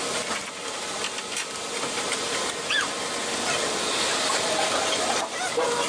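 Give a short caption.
Wrench work on a front wheel bearing's hub bolts: scattered metal clicks and taps over a steady hiss, with a few short high chirping squeaks.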